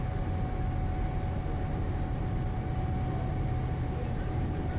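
Passenger riverboat's engines running steadily, a low drone under the rush of water and wind, with a constant whining tone on top.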